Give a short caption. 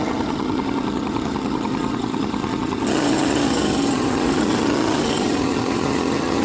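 Homemade V-twin engine converted from an air compressor running, revved up and back down several times as the throttle is worked.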